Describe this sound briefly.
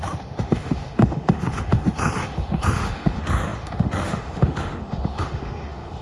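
Six-year-old hunter horse cantering under saddle over fences in a sand arena.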